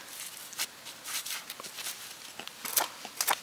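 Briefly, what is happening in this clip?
Morakniv 2000 knife's razor-sharp Scandinavian-ground blade carving a wooden stick.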